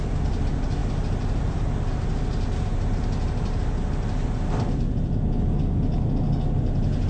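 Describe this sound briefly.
Cabin of a 1971 Crown Super Coach school bus under way: the engine drones steadily under a constant hiss of road and wind noise.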